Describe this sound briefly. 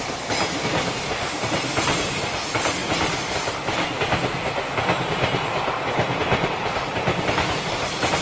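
A JR Freight EF210 electric locomotive and its long rake of container wagons passing close by, with the wheels clattering over the rail joints in a steady rhythm.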